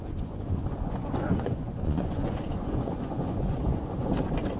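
Wheels of a dog-drawn four-wheeled training cart rolling fast over leaf-covered forest ground, a steady rumble with scattered small clicks and knocks from the frame, with wind buffeting the microphone.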